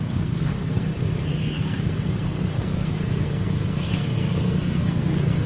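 Steady low rumble of a running motor-vehicle engine, with a few faint short high chirps about one and a half and three and a half seconds in.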